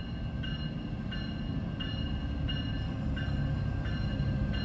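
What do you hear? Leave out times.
Diesel freight locomotives hauling a grain train at a crawl, a steady low engine rumble.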